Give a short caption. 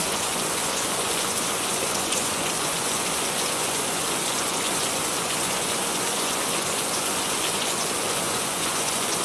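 Steady rain pattering on a car's roof and windshield, heard from inside the cabin.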